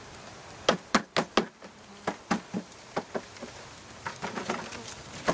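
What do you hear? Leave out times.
A package of honeybees being knocked and shaken to drop the bees into the hive: clusters of sharp knocks, several at a time, with short gaps between, over the steady hum of buzzing honeybees.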